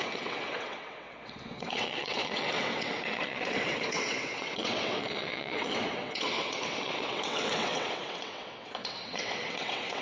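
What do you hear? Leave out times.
A textured soundscape of scattered taps and clicks over a noisy hiss, with a few faint steady tones.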